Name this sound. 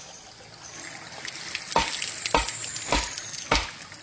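chopping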